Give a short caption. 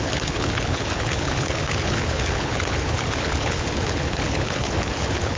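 Steady rain: a constant hiss with many scattered sharp ticks of single drops.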